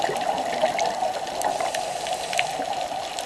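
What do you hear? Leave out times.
Underwater ambience recorded by a diver's camera: a steady watery wash.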